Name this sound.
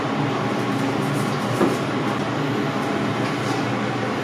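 kitchen utensils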